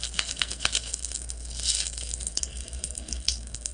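Close-miked wet crackling and squishing as soft grilled watermelon flesh is torn apart by hand on a plate, with a sharper click about three and a half seconds in.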